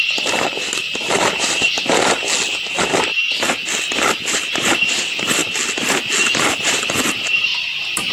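A run of short knocks and scrapes, about two a second, from a plastic hand food chopper being worked and emptied of crushed small onion, garlic, chili and coconut. A steady high whine sits under it.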